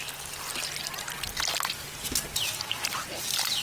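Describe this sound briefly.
Water splashing and sloshing in a steel bowl as quartered raw potatoes are rinsed and rubbed by hand, with a few short sharp clicks and splashes scattered through.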